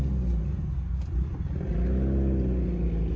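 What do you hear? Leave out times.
Mitsubishi Lancer Evolution turbocharged four-cylinder engines rumbling at low speed as the cars move off.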